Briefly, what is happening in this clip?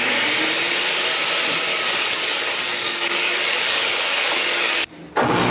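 Electric saws cutting cedar boards.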